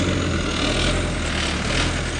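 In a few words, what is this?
vehicle engine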